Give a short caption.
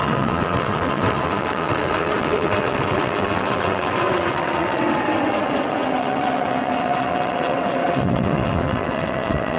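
Sur-Ron electric dirt bike's motor and drivetrain whining while riding, the pitch climbing and falling several times as the bike speeds up and slows. Wind rushes over the microphone throughout, with a few heavier low gusts.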